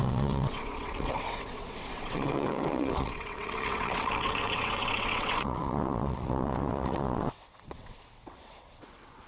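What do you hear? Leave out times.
Engine and road noise heard inside a moving minivan's cabin.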